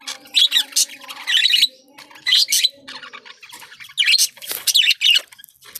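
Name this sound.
budgerigar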